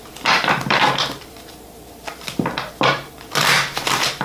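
Tarot cards being shuffled and handled, in two short bursts of rustling and flicking, about half a second in and again from about three seconds in.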